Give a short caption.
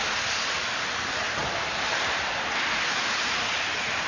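Steady rushing, scraping hiss of ice hockey skates cutting across the rink ice during play.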